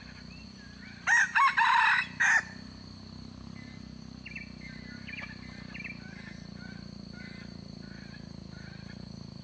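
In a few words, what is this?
rooster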